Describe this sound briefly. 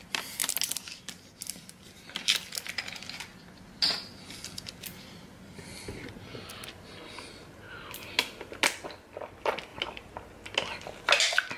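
A thin plastic water bottle crinkling and clicking in the hands as its screw cap is twisted open, an irregular string of sharp crackles and clicks.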